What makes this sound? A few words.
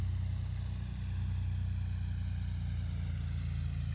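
aircraft engine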